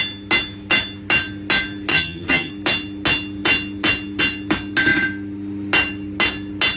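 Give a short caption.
A steady low hum.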